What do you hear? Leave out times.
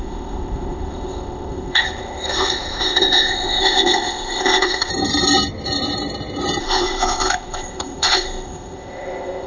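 Steel tube retort being taken apart.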